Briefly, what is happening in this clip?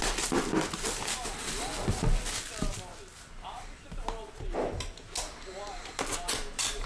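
Plastic shrink-wrap crinkling and tearing off a sealed trading-card box, with scattered clicks and knocks as the cardboard box and the metal tin inside it are handled; one sharper knock comes late on.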